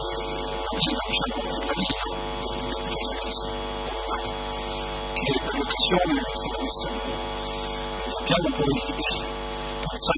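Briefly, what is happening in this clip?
Steady electrical mains hum with a thin high whine over it, broken now and then by a few short, faint clicks.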